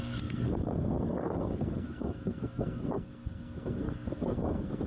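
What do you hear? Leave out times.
Outdoor unit of a 1996 American Standard heat pump running through a defrost cycle: a steady compressor hum under irregular, swelling rushing noise.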